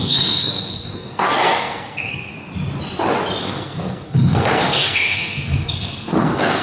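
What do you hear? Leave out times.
Squash rally.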